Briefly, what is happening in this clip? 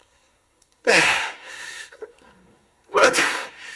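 A man grunting hard with forceful exhales while straining through cable fly reps.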